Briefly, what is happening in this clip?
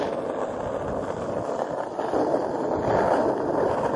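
Skateboard wheels rolling on rough concrete with a steady rushing grind, broken by a few sharp clacks from the board popping and landing.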